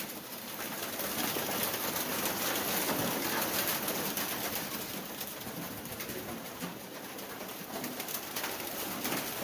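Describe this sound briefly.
A large flock of domestic pigeons cooing all together in their loft, with wings flapping as birds fly about.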